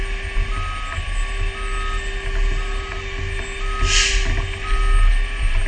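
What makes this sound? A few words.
backup alarm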